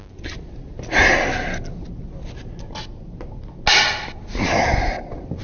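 A person's breathing and sighs, with one sharp knock about four seconds in.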